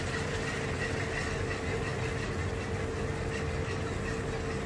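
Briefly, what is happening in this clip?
Wire whisk stirring a thickening roux gravy in a non-stick frying pan as hot stock is poured in, the sauce simmering, over a steady mechanical hum.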